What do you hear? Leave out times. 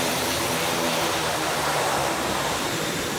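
ATR 72 twin-turboprop's Pratt & Whitney PW127 engines spooling down after shutdown.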